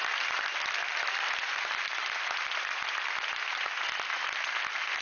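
A large crowd applauding: the steady, dense clatter of many hands clapping at once.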